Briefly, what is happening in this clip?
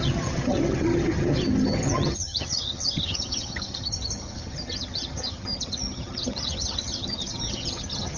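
Small birds chirping and singing again and again, over a steady high-pitched hum.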